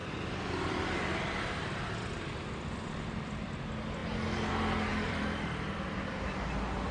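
Boeing 787-8 Dreamliner's jet engines running loud and steady as the airliner rolls down the runway after touchdown: a deep rumble under a broad rushing noise.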